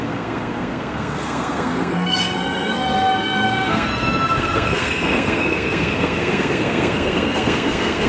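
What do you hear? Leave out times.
R160A-1 subway train accelerating out of an elevated station.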